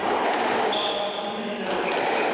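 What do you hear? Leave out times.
Squash rally.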